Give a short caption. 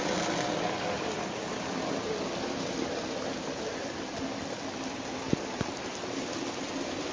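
Steady rain falling on foliage, puddles and wet ground, mixed with the rush of muddy rainwater running along a drainage channel.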